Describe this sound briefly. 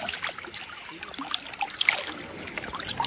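Several irregular water splashes and sloshing from a hooked coho salmon thrashing at the surface beside a waist-deep wading angler.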